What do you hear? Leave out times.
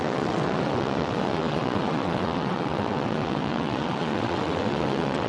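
Steady rushing noise of wind on the microphone.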